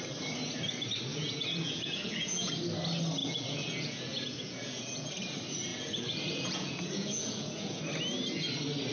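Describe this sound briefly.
Short, scattered chirps and calls of small caged finches, many overlapping, over a steady low background murmur.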